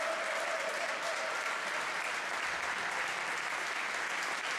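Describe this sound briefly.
Crowd applauding, a steady clapping that runs on without pause.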